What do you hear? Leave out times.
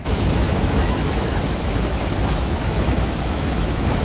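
Waterfall pouring, heard close up.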